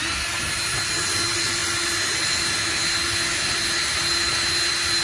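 Cordless drill starting a moment in and running at a steady speed with a steady high whine, boring out a hole in the truck's bumper with a bigger bit.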